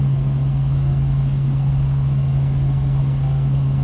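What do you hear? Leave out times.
Helicopter in flight: a steady engine and rotor drone with a strong, unchanging low hum.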